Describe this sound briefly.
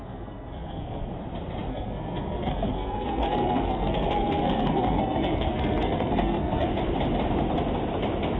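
R142A subway train pulling into an elevated station and slowing to a stop: it grows loud as it arrives, wheels clacking over the rail joints, with a whine that falls in pitch as it brakes.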